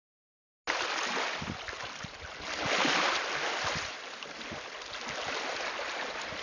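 Small waves washing and draining over a pebble beach. The sound starts about half a second in and swells loudest a couple of seconds later, with light wind rumble on the microphone.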